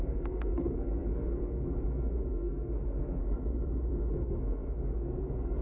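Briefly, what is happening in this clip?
Wind buffeting the microphone of a bicycle-mounted camera as a road bike rolls along.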